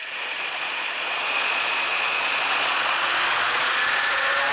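Electric motor and propeller of a HobbyZone Super Cub RC plane spinning up from rest for takeoff, heard from a camera mounted on the plane close to the propeller. The whine over a rushing hiss grows steadily louder, and its pitch rises over the last couple of seconds as the throttle comes up.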